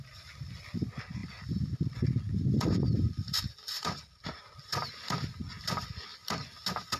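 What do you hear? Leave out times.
Sheaves of rice being beaten by hand against a wooden threshing rack, several people at once.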